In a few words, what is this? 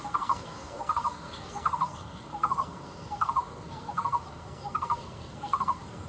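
train horn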